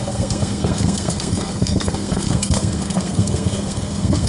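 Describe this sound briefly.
Wood fire of glowing embers and charred logs crackling, with irregular sharp pops and snaps over a low steady hum.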